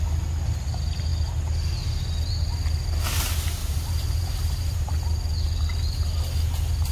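Insects trilling in high, steady phrases about a second long with short gaps between, over a steady low rumble, with a brief rustling hiss a little before the middle.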